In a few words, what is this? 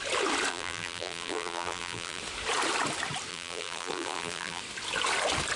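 water splashing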